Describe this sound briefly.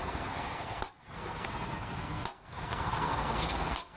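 Hand hammer blows on red-hot leaf-spring steel held on a steel anvil: sharp metallic strikes at an irregular pace, coming in quick runs, over a steady rushing noise.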